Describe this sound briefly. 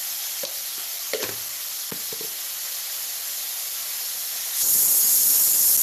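Sliced bitter gourd sizzling in oil in an iron kadai.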